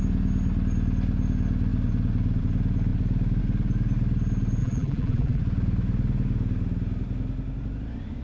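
Motorcycle engine running steadily at low revs, a low pulsing exhaust note, which fades away over the last three seconds.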